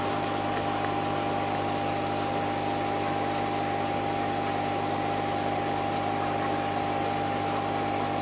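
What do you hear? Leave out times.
Aquarium equipment running with a steady electrical hum and a constant high whine.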